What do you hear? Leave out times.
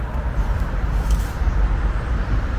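Urban road traffic.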